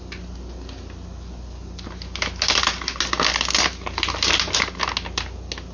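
Plastic packaging and grocery bags crinkling and rustling as groceries are rummaged through by hand. The crackling comes in a dense burst starting about two and a half seconds in and lasting about three seconds.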